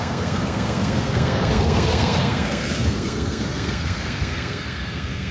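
A road vehicle passing by, its tyre and road noise fading steadily as it moves away, with a slight swell about one and a half seconds in.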